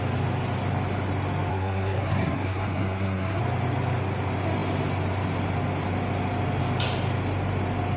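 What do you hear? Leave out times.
Interior of an SRT Red Line electric commuter train.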